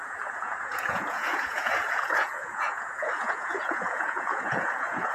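Shallow river running over stones, with irregular splashing as dogs wade and bound through the water; the loudest splash comes a little over one and a half seconds in.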